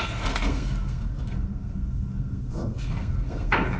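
Steel tube exhaust header clanking and scraping against the chassis and engine as it is worked into place, the clatter dying away in the first half second. After that a low steady hum with a couple of faint knocks.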